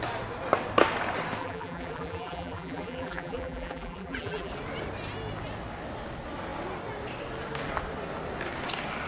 Stadspark, Antwerpen, België - Soundwalk in Stadspark Antwerpen
Soundwalk through Stadspark in Antwerp. I started my walk close to a skatepark and stayed there for a few minutes. Then I walked through the playground to the lake where they were feeding ducks and other birds. At the end I walked to the street. Only a 300m walk with different sound worlds. Also remarkable is a lot of languages: From "Plat Antwaarps" to Yiddish. It was recorded with an XY H4 stereo microphone. I used my scarf as wind protection